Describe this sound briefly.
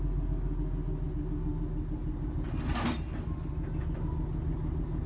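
Diesel locomotive engine idling steadily at close range.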